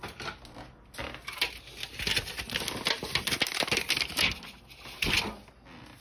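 Thin clear plastic lid crackling and clicking as it is handled and pressed down onto a foil pie tin. There is a dense run of crinkles in the middle and a few more clicks near the end.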